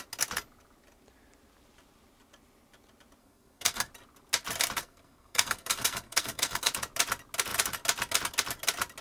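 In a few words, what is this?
typewriter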